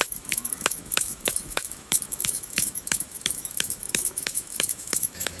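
Kitchen knife chopping raw mutton into mince (keema) on a wooden log chopping block, in even strokes about three a second, stopping near the end.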